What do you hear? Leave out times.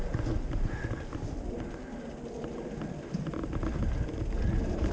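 Mountain bike rolling down a dirt singletrack: tyres on dirt and the bike rattling and knocking over bumps.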